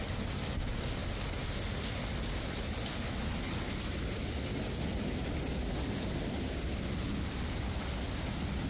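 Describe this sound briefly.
Steady rain, with faint scattered drop ticks.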